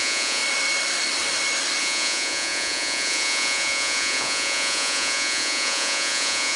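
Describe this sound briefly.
Electric hand mixer running steadily, its beaters whipping cold cream in a stainless steel bowl.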